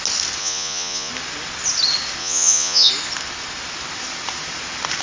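A thrown Obut Match steel pétanque boule (75 mm, 700 g) striking with a single sharp metallic clack about a third of half a second in. A bird chirps faintly a couple of seconds later.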